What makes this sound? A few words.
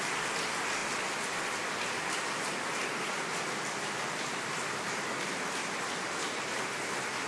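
applause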